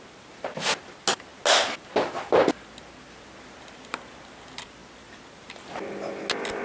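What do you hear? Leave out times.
Irregular sharp taps and clicks, a dozen or so spread out, from a pen being handled, tossed and caught.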